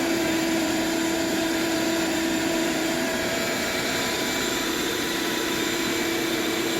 Sound effects > Other mechanisms, engines, machines
MACHMisc-Samsung Galaxy Smartphone, CU Shopvac, Turn On, Run, Off Nicholas Judy TDC
A shopvac turning on, running and turning off.